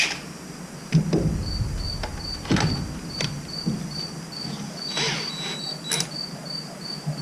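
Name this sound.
cricket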